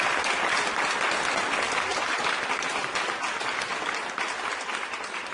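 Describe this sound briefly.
Applause.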